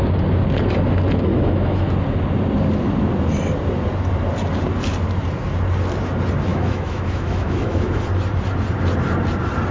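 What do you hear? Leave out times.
Steady low drone of vehicle engines in a truck yard.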